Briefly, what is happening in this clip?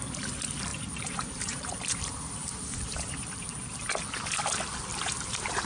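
Sloshing and splashing in shallow muddy water as hands and feet work through the mud.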